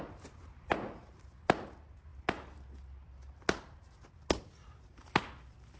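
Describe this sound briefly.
Gas-powered concrete cut-off saw running steadily.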